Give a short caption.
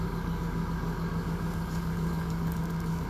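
Caterpillar 972G wheel loader's diesel engine running steadily at idle.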